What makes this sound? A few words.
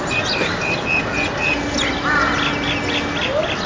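crow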